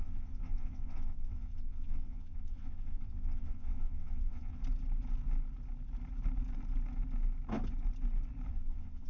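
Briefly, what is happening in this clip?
A car driving on a dirt road, heard from inside the cabin: a steady low rumble of engine and tyres on gravel.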